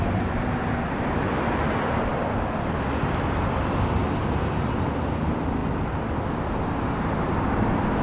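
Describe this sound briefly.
Street traffic: cars passing one after another, each swelling and fading, over a low engine hum.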